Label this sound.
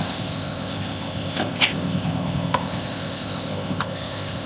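backhoe loader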